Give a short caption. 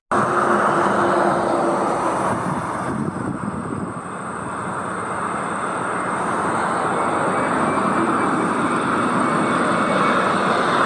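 Narrow-body jet airliner's turbofan engines running steadily and loud as the jet passes.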